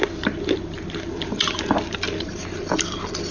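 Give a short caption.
A person biting off and chewing pieces of a fired clay cantarito cup: dry, hard crunching. A few scattered crunches come first.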